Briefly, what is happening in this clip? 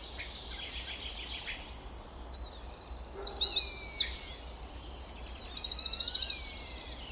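Several songbirds chirping and singing.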